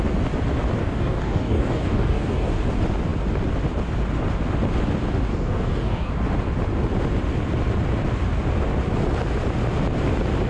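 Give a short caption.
Steady rush of wind over the microphone, mixed with tyre and road noise and the running engine of a Yamaha XMAX scooter cruising at a constant speed.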